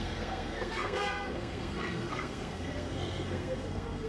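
Steady low rumble of road traffic with a vehicle horn sounding briefly about a second in, and faint voices in the background.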